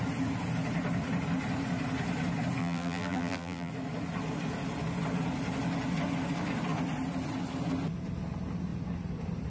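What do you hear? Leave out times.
Heavy snow-clearing truck engines running steadily, with a low hum.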